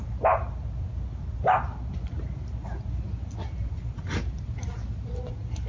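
A Shih Tzu puppy giving two short, high-pitched barks about a second apart.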